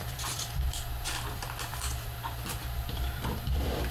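Trading cards being handled and flipped through by hand: light, irregular clicks and taps, a few a second.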